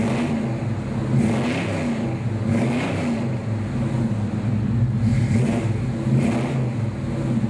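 1989 Chevrolet K5 Blazer's fuel-injected 5.7-litre V8 running through a fresh dual exhaust, revved up and let back down about five times over its idle.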